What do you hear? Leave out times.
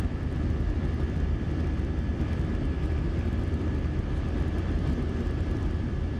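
Airbus A321 jet engines heard inside the cabin during the initial climb after takeoff.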